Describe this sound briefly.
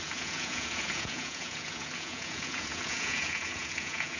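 Fish head and fish pieces frying in hot oil in a wok.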